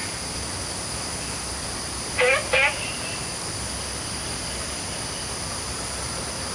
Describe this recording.
Early morning, Frog calls, Dogs barking, Birds singing, Chicken sounds, Zoom H2n MS+XY